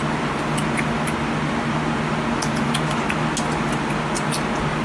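Electric pedestal fan running steadily in a small room, a low hum under a soft rush of air, with a few faint clicks scattered through the middle and latter part.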